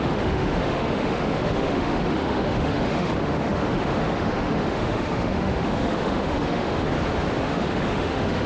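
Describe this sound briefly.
Ocean surf breaking and washing onto the beach.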